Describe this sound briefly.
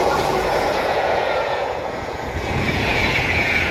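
Electric express passenger train passing close at speed: the wheel-on-rail noise builds.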